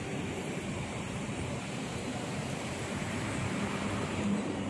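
Steady outdoor noise of road traffic, with wind rumbling on the phone's microphone.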